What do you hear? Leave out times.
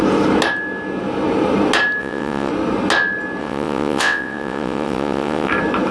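Hand hammer forging a red-hot block of wrought iron on an anvil.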